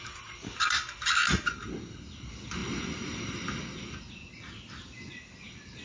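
Two sharp metallic clicks about a second in, a little over half a second apart, from handling a stainless steel camping mug at a cartridge gas camping stove, followed by faint low noise.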